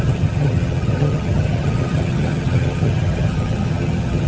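Excavator's diesel engine running steadily, a loud low rumble with a faint steady whine above it.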